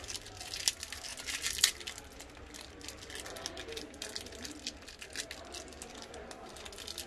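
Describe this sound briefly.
A metal mounting bracket, small screws and a screwdriver clinking and rattling as they are handled, with a plastic bag of wall plugs crinkling.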